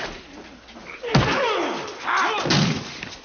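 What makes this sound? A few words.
fight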